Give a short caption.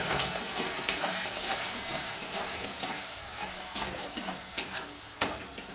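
Tomato purée sizzling in hot oil in a steel kadhai as a metal spatula stirs it, with scattered sharp clinks and scrapes of the spatula against the pan. The sizzle gradually gets quieter.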